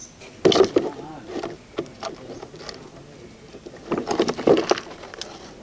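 Light knocking, clicking and scrabbling of a parakeet against a plastic-bottle trap as it goes in and is shut inside, in two bursts: a loud one about a second in and another near the end.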